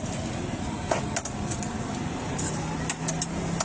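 Steady background noise with a scattering of sharp clicks and taps: eggs knocked against a steel mixing bowl and cracked into it, and metal utensils on a steel griddle.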